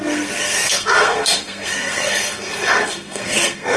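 A person breathing hard and blowing out through the mouth in short puffs against the burn of very spicy ghost-pepper noodles, with a few small clicks from eating.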